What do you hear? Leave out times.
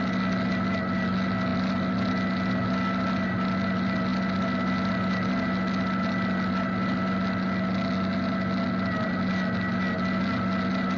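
John Deere 3940 forage harvester chopping hay behind a John Deere 4620 tractor: the tractor's six-cylinder diesel runs under steady PTO load while the harvester's cutterhead and blower spin at constant speed. The sound is an even drone with a steady high whine over it.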